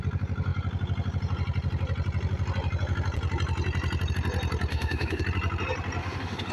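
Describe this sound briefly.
Mahindra Jivo 245 DI compact tractor's two-cylinder diesel engine chugging steadily while it drives a rotavator through soil.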